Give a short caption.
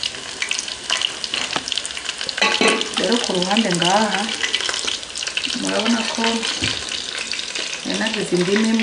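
Beef pieces sizzling as they fry in a metal pot while a wooden spatula stirs them.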